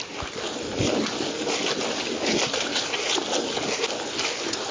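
Hand-turned stone grinder: the heavy rounded stone pestle is rolled in a stone mortar, crushing dry red chillies and grated coconut into masala. It makes a steady scraping, crunching noise with many small crackles, starting about half a second in.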